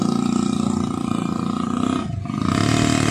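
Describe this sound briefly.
Small ATV engine running with a rapid buzzing pulse.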